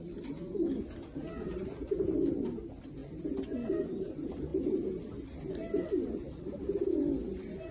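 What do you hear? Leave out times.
Afghan-breed domestic pigeons cooing continuously in a small loft, one low coo overlapping the next.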